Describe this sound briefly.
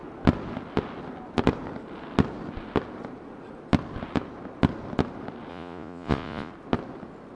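Fireworks display.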